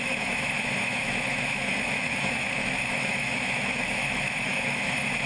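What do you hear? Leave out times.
Single-engine propeller plane in steady cruise: a constant drone from the engine and propeller, heard from a camera mounted outside the airframe, with rushing air mixed in.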